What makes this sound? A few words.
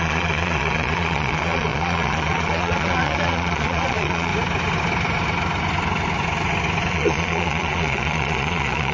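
tractor engine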